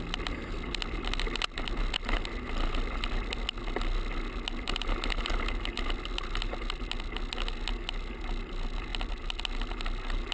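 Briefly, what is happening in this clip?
Rattling of a GoPro camera tied to a road bike's handlebars with a shoelace, shaken by the bike rolling over rough pavement: a constant stream of clicks and buzzing over a steady low rumble.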